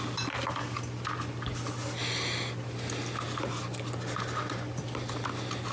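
Scattered plastic clicks, knocks and wire rustling as the wiring is pushed and stuffed into an ice auger's plastic power-head housing, with one sharper knock near the end.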